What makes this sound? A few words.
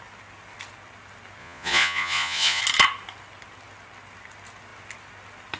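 food pouring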